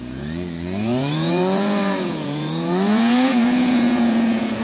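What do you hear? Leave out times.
Sport motorcycle engine revving up and down as the rider holds wheelies, its pitch rising and falling again and again.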